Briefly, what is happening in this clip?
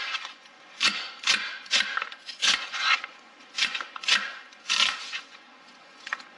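Kitchen knife chopping vegetables.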